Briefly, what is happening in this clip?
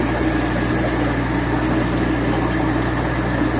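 Aquarium filter pump running steadily: a constant low hum under the sound of flowing water.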